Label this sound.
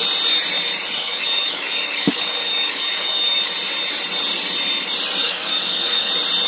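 hair dryer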